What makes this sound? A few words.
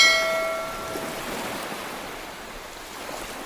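ocean waves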